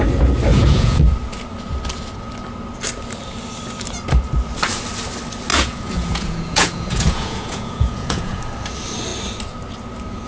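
O-Pee-Chee hockey trading cards being handled and flipped through: scattered sharp clicks and light rustling of card stock, with the loudest click about a second in.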